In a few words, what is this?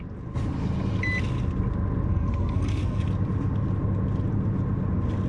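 car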